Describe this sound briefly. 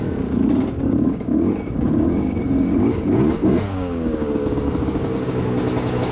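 1990 Suzuki RM125's single-cylinder two-stroke engine under throttle while being ridden.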